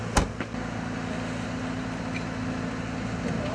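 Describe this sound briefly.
A vehicle engine idling with a steady low hum, under faint voices.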